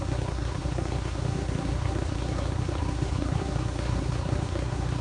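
A steady low hum with a fast, even flutter, unchanging throughout.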